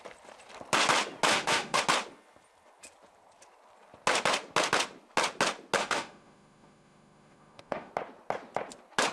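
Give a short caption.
Handgun shots fired in rapid strings.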